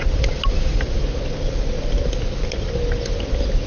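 Scattered small clicks and taps of hands working a fishing hook loose from a smallmouth bass's mouth, over a low steady rumble.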